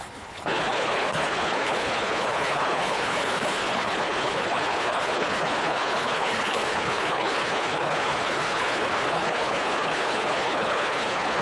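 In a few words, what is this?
stream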